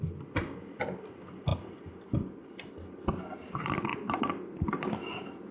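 Scattered small clicks and taps, most of them in a cluster about four to five seconds in.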